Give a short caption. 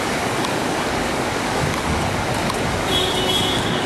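Crowd ambience: indistinct voices over a steady noisy hiss.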